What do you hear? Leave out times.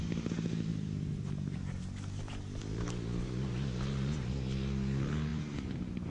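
Off-road motorcycle engine running close by at changing revs, its pitch wavering up and down.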